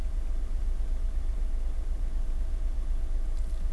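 A 2000 Honda Odyssey's 3.5-litre V6 idling at about 1000 rpm, heard from inside the cabin as a steady low rumble. The engine has logged misfire codes on several cylinders, which the owner reads as a lot of random misfires.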